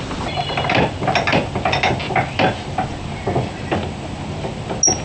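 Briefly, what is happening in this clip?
Irregular wooden and metal knocks and clunks as a heavy log is levered with a cant hook on the steel bed of a Norwood LumberMate bandsaw mill and clamped in place.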